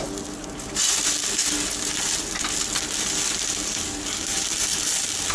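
Noodles in sauce sizzling and bubbling in a frying pan as they are stirred at the boil. A short sound comes as the glass lid is lifted off, and the sizzling grows louder about half a second in.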